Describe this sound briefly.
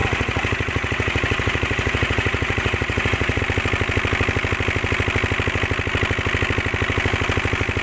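Diesel engine of a shallow tube-well irrigation pump (shallow machine) running steadily, with water gushing from the pump's outlet pipe into a concrete tank.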